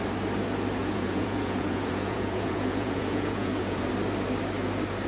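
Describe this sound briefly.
Steady low hum with a hiss over it, unchanging throughout: aquarium air pumps and air-driven sponge filters running in a fish shop's tank room.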